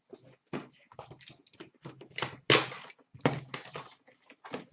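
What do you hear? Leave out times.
Clear plastic wrapping being torn and crinkled off a sealed hockey card box, with the box and its tin handled, in irregular bursts with a few short pauses.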